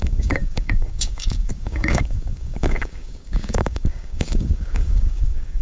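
Irregular clinks, cracks and knocks of ice chunks and trap hardware as a frozen mink is worked loose from a trap pole, the loudest about one and a half seconds in, over the low rumble of wind on the microphone.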